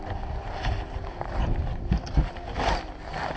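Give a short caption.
Wind on the microphone and small waves lapping against a boat's hull, under a faint steady hum. Several sharp knocks from gear being handled in the boat.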